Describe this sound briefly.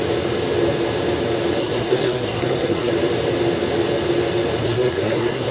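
Steady whirring hum of a motor-driven fan running without change.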